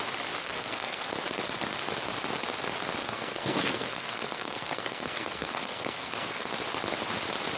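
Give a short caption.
Steady rain falling, with a few sharp, louder drip knocks standing out.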